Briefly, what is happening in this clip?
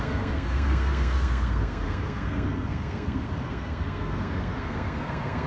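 Steady road-traffic noise.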